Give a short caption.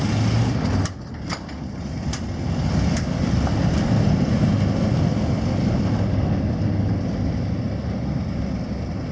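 Volvo BV202 Bandvagn's four-cylinder petrol engine running as the tracked vehicle pulls away, its pitch rising and falling with the throttle and gear changes.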